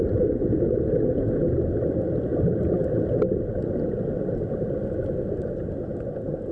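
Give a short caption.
Muffled underwater noise: a steady low rumble with gurgling air bubbles, swelling a little a few times.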